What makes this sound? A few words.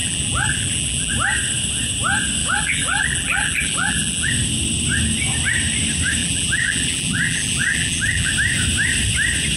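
animal calls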